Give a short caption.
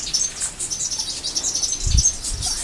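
Small birds chirping in a busy chorus of quick, high, repeated calls, with a few short low thumps.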